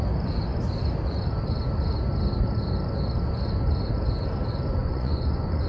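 Crickets chirping steadily in an even rhythm, about three chirps a second, over a faint low rumble.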